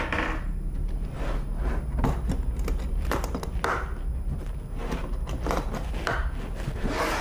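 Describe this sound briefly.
Handling noises from a hard plastic tool carrying case and its parts on a table: scattered clicks, knocks and short scrapes.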